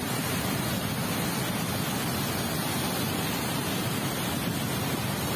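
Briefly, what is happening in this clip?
Muddy flash-flood water rushing down a river channel, a loud, steady rush with no let-up.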